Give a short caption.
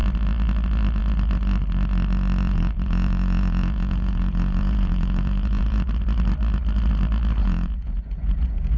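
Engine of an off-road vehicle driving along a dirt track, with a steady low drone.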